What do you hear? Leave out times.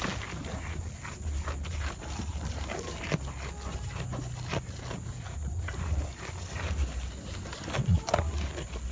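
Goats greedily biting and chewing awar-awar leaves close to the microphone: repeated crisp crunches, snaps and tearing of leaves and stems, with low bumps now and then.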